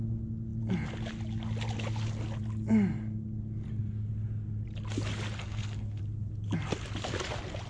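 Big hooked speckled trout thrashing at the water's surface, splashing hard in several bursts a few seconds apart, over a steady low hum.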